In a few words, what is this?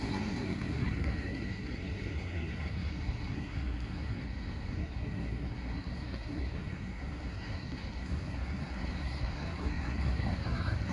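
freight train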